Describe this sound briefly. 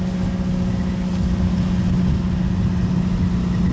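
The engine of a motorized bamboo-outrigger boat (bangka) running steadily at cruising speed, a constant droning hum over a low rumble.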